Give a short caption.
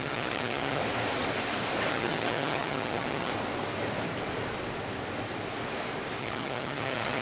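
Ocean surf washing against a rock wall in surging waves.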